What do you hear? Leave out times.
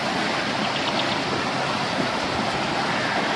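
Steady rushing of river water flowing, an even hiss that holds level throughout, with a few faint high chirps scattered through it.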